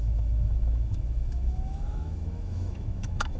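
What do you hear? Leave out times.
Small car driving, heard from inside the cabin.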